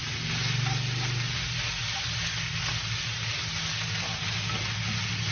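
Sliced sour bamboo shoots sizzling as they are stir-fried in a frying pan and turned with wooden chopsticks, over a steady low hum.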